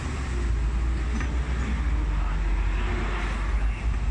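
Hong Kong double-decker tram running along its tracks, heard on board from the upper deck: a steady, heavy low rumble, with road traffic around it.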